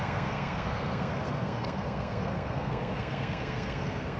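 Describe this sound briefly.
Airliner engines as a plane passes.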